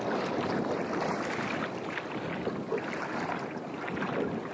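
Choppy water lapping and sloshing against a kayak's hull, with wind on the microphone and a few light splashes.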